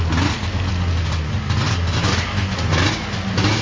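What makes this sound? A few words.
snowmobile engine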